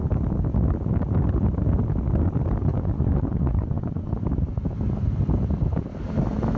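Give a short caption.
Wind buffeting the microphone of a phone held in a moving car, with the car's road and engine noise underneath.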